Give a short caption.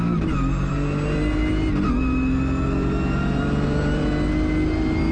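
BMW E36 M3 rally car's straight-six engine heard from inside the car, pulling hard under acceleration. Its pitch climbs steadily and is broken several times by gear changes.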